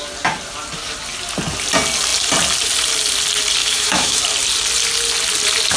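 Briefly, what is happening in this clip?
Small link sausages sizzling in oil in a frying pan.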